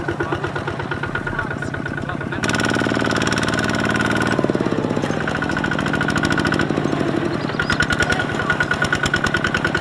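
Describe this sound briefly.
Kubota ZT140 walking tractor's single-cylinder diesel engine chugging with a rapid, even beat of firing strokes as it pulls its trailer through the paddy.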